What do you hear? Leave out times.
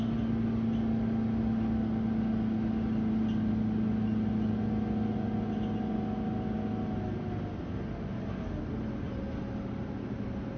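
Scania K280UB city bus's five-cylinder diesel engine running under way, heard from inside the passenger cabin along with road noise.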